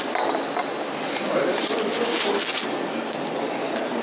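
Ceramic cups and dishes clinking and knocking: one sharp clink about a third of a second in, and a quick cluster of three clinks around two and a half seconds, over steady room background noise.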